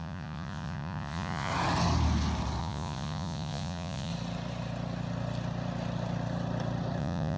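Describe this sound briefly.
A walk-behind gasoline snowblower's engine runs steadily and grows louder as it comes closer.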